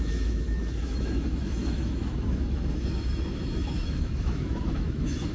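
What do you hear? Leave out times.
Diesel freight train passing over a steel truss bridge.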